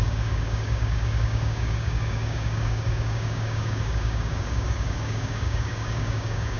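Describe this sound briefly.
Car driving on a snow-covered road, heard from inside the cabin: a steady low drone of engine and tyre noise with a rumble underneath.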